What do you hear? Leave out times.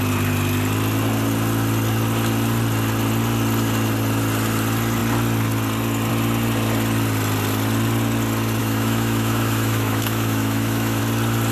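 Polaris Sportsman 700 Twin ATV's twin-cylinder engine running steadily as it rides along, heard from the rider's seat.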